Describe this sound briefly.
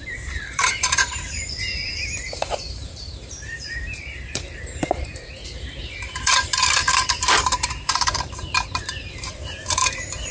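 Birds singing in woodland.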